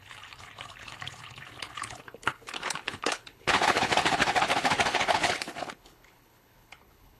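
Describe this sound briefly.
A foil ration beverage pouch crinkling and rustling as it is handled.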